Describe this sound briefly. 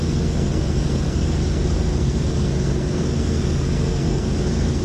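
Helicopter in flight: its engine and rotor make a loud, steady drone with a constant low hum, unchanging throughout.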